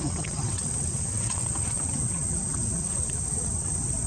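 Steady, unbroken high-pitched insect drone, with a low rumbling background and a couple of faint clicks.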